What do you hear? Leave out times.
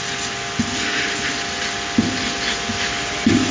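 Marker pen writing on a whiteboard: faint scratchy strokes, with a few light taps as the tip meets the board.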